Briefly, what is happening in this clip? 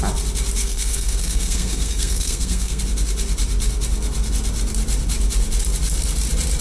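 Blended bird-feed powder being sifted through a mesh sieve in an aluminium bowl: a steady rubbing rasp made of many quick strokes.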